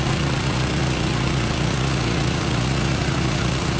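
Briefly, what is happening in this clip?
Woodland Mills HM126 portable band sawmill's 14 hp gasoline engine running under load as the band blade cuts through a cedar log.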